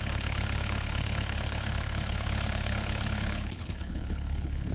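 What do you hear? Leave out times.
Doosan DX55E mini excavator's diesel engine idling steadily, heard up close with the engine compartment open.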